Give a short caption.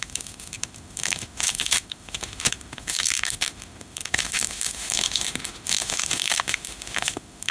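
Foil booster-pack wrapper crinkling and tearing as it is opened by hand, in short irregular crackles with brief pauses between them.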